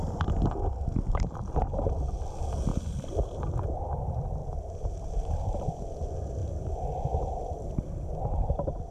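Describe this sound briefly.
Lake water sloshing and gurgling around a waterproof camera at the surface, with a steady low rumble.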